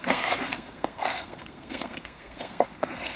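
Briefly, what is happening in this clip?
A person biting into and chewing spiced pork belly: a run of short crunchy, crackly bites and chewing.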